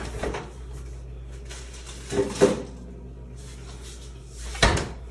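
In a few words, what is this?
kitchen clatter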